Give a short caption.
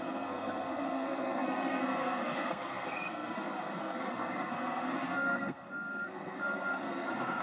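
Diesel engines of a Shantui crawler bulldozer and an SDLG wheel loader running steadily under load as they push rock and dirt.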